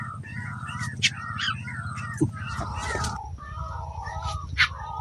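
Repeated short chirping calls from an animal, several a second, over a low steady rumble, with two sharp ticks about a second in and near the end.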